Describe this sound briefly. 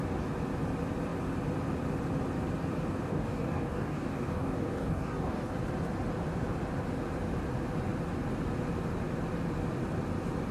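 Steady cabin noise of a jet airliner in cruise: airflow and engines heard from a window seat as a constant noise with a low hum.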